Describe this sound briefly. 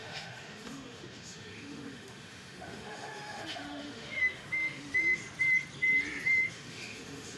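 Birds chirping in quick runs of short high notes.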